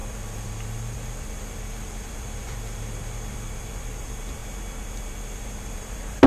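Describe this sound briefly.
Steady mechanical hum and hiss, like a fan or air conditioner running.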